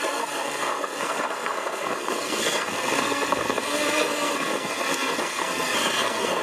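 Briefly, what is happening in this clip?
Off-road vehicle's engine and road noise from inside the vehicle on a rough track, played back sped up so the engine note sits high.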